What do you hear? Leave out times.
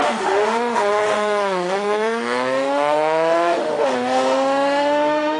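Rally car engine revving hard as the car takes the bend close by, its pitch climbing, dipping and climbing again as the driver lifts and changes gear.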